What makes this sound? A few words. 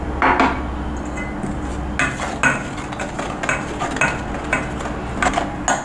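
spatula in bowl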